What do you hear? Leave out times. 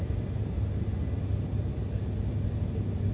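Cabin noise of an Embraer 170 in flight, heard from a window seat beside its GE CF34 turbofan engine: a steady, loud low rumble of engine and airflow with a faint high whine.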